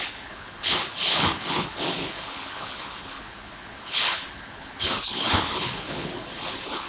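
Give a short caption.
Ice being scooped and tipped into a plastic bag: several short, noisy rushes of sliding ice, with a steady hiss underneath.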